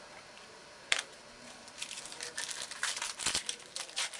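A sharp click about a second in, then the wrapper of a 2011 Donruss Elite football card pack crinkling and tearing as it is pulled open by hand.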